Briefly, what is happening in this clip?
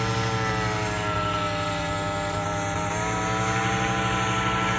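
Blackhawk 125 paramotor's engine and propeller droning overhead in flight.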